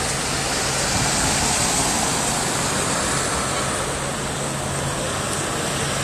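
Steady street traffic noise with a car engine running at low speed and no revving.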